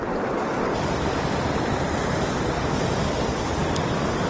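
Small mountain river running steadily, a constant even rush of flowing water.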